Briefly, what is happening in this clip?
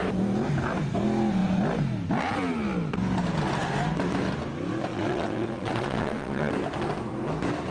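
Vehicle engines revving hard, their pitch sweeping up and down again and again.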